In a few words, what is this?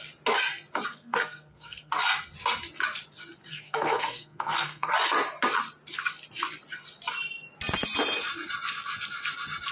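stirring spices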